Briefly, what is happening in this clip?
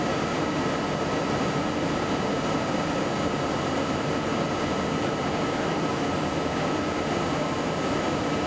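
Interior of a Budd R32 subway car, heard from the front window: a steady electrical hum with constant tones while the train stands still.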